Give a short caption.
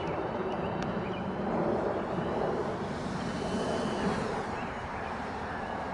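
Electric motor and propeller of an E-flite Beast 60E RC biplane as it flies low and lands: a faint high whine over a steady rushing noise.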